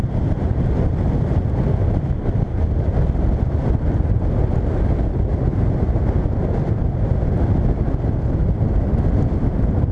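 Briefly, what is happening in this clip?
Car driving on a wet road, heard through an outside-mounted camera: a steady rush of wind on the microphone over tyre and road noise.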